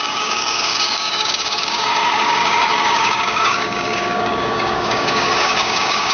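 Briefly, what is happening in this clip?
A bandsaw running and resawing a wooden board on edge, the blade cutting steadily through the wood over the motor's steady tone. Later the cutting turns rougher and uneven.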